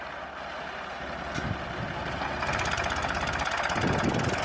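Swaraj 855 tractor's three-cylinder diesel engine working under load, pulling a heavily loaded sugarcane trolley. It grows louder a little under three seconds in.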